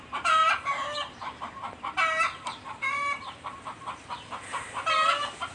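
Chickens clucking, with four louder calls standing out from a run of quick, short clucks.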